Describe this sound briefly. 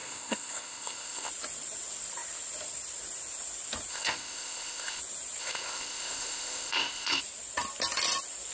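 A steady high insect drone with a few scattered clacks as a bamboo lattice panel is handled.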